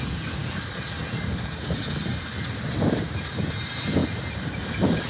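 Steel wheels of double-stack intermodal well cars rolling past on the rails: a steady low rumble with a clack about once a second as the wheel sets go by.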